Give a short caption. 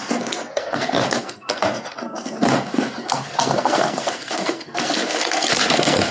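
Rustling of a small cardboard parts box and its packaging being opened and rummaged through by hand, with irregular clicks and knocks.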